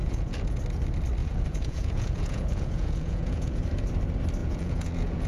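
Car driving on a dirt road, heard from inside the cabin: a steady low rumble of tyres on gravel and engine, with scattered small clicks and rattles.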